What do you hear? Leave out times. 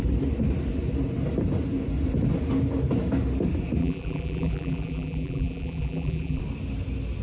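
Tokyo Metro 17000 series subway train running underground, heard from inside the car: a low rumble with wheel clicks over rail joints, slowing as it arrives at a station.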